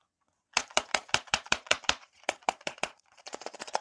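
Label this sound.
candy wrapper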